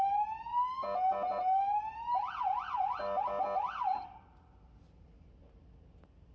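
Feniex police siren tested by button presses on its console controller. It starts with a slow rising wail, breaks into short chopped bursts, then switches to a fast up-and-down yelp, and cuts off about four seconds in.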